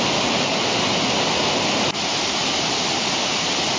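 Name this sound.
stream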